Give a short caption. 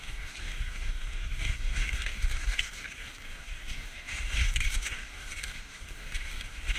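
Wind buffeting the helmet camera as a Diamondback Recoil 29er mountain bike rolls fast down a dirt singletrack, with the rush of tyres on dirt and the bike rattling and clicking over bumps.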